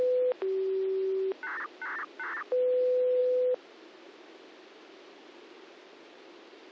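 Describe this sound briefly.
Disaster-prevention radio signal received on a 69.465 MHz receiver.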